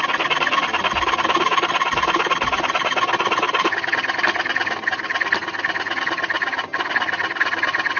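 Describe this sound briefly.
A small power tool running steadily with a fast, even rattle as it works the hole in a cast aluminium axe-head fitting.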